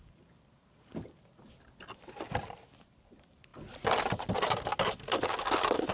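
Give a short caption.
Handling noise of a trotline being paid out by hand from a foam cooler.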